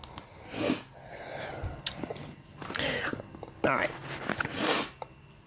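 Mostly soft, low speech and breath sounds, with a few faint light clicks and a single louder word about three and a half seconds in.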